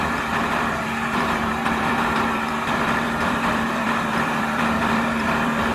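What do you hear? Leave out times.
Diesel engine of a Renault four-axle dump truck running steadily with its tipper body raised for dumping, a constant low hum over the engine noise.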